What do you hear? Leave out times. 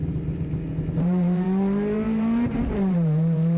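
Honda Civic 1.4 iS four-cylinder engine, fitted with an aftermarket air filter, 4-2-1 header and aftermarket exhaust, heard from inside the cabin during a hard acceleration run.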